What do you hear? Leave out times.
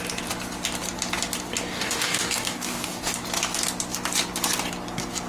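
Hands rummaging through small metal parts, with many quick, irregular little clicks and rattles.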